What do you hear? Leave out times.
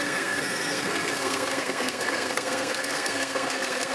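Countertop blender running, crushing ice with chunks of fruit and juice into a smooth smoothie.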